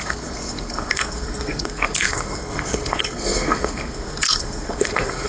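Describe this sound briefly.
Ducorps's cockatoo eating: irregular sharp beak clicks and crunches as it bites and chews.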